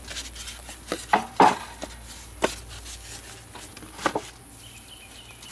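Hive box parts being handled: a handful of sharp knocks and rustles, the loudest about one and a half seconds in, over a steady high drone of insects.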